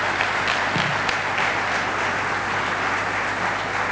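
An audience applauding: steady, dense clapping from many people.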